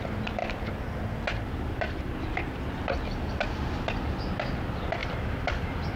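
Small hatchet chopping into a poplar-wood clog blank held on a chopping block, in short sharp strokes about two a second. The strokes notch the upper part and rough out heel and toe, shaping the blank into a left or right clog.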